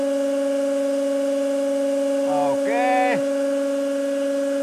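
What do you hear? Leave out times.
Hydraulic press pump running with a steady two-tone hum as the ram lowers onto the crank arm, before any load builds.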